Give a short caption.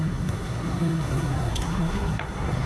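Chopsticks and spoons clicking and clinking against ceramic bowls and plates now and then, over a steady low hum.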